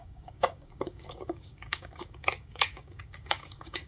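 Clear plastic breast pump parts being handled and fitted together: a string of irregular light clicks and taps as the flange and collection cup are turned and pressed into place.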